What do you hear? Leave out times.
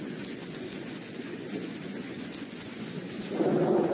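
Steady rain with rolling thunder.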